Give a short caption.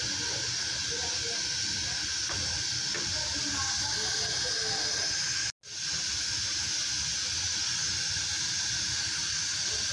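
Steady hiss from the stove and a large pot of milk heating just short of the boil.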